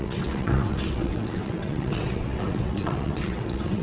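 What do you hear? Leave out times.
Fingers mixing and squishing rice with egg curry on plates, a run of small wet clicks and squelches.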